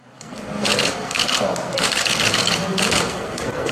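Camera shutters clicking in short rapid bursts, several times, over the chatter of several people.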